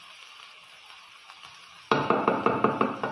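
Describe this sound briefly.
Wooden spatula stirring minced onions in a metal frying pan over a low frying sizzle.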